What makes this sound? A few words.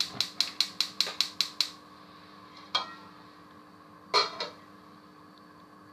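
gas stove igniter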